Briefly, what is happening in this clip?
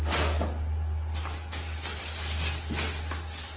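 Scattered clattering and rustling of handled plastic, with a plastic bag crinkling, over a steady low hum.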